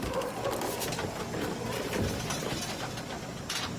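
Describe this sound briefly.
Scattered light clicks, knocks and rattles of a Char-Griller charcoal grill being handled.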